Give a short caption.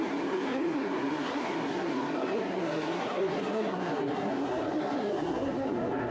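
Dirt-track race truck engines running at speed, loud and steady, their engine notes shifting as the trucks pass.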